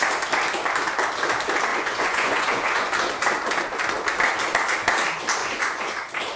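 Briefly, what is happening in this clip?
Audience applauding.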